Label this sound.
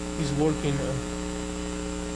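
mains hum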